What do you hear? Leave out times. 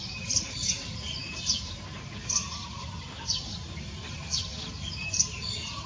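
Birds chirping in short repeated high calls, over a faint steady low rumble.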